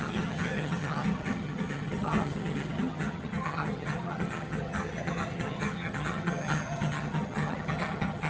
Sao Paulo, entrance to the Mercado Municipal (market hall)